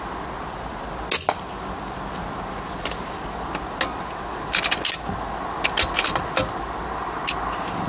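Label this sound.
air rifle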